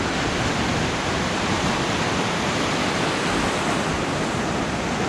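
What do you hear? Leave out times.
Ocean surf breaking and washing up a sandy beach, a steady rush of wave noise.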